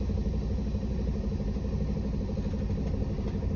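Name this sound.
truck engine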